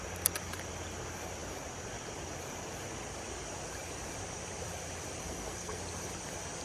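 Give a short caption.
Steady rush of a shallow creek's current flowing past.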